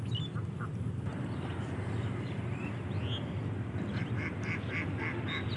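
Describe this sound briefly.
Birds calling over a steady low rumble.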